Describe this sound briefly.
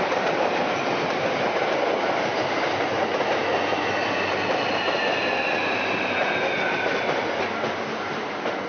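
Electric multiple-unit train running past close by.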